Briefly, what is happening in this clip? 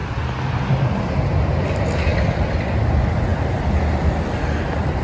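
Outdoor town ambience: a low, uneven rumble of road traffic with wind on the microphone.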